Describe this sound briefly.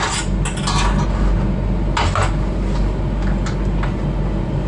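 Light clattering and tapping as LED backlight strips and test leads are handled on the TV's sheet-metal back panel, in three short bursts.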